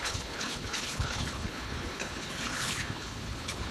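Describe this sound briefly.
Metal spoon stirring a thick sweet syrup in a metal pan, with scattered clicks and scrapes against the pan.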